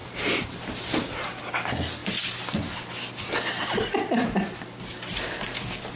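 Tibetan mastiffs playing tug of war at close range: breathing, scuffling and short vocal noises throughout, with a quick run of louder short sounds about three and a half seconds in.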